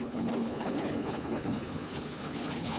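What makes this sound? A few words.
excavator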